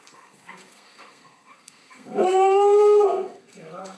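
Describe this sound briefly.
Dogs play-fighting.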